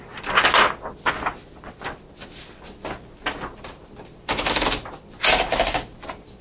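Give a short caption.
Sheet of paper being fed into a 1967 Smith Corona Corsair portable typewriter: the paper rustles and slides against the platen in a few short swishes. A run of small clicks comes as the platen knob is turned to roll the sheet in.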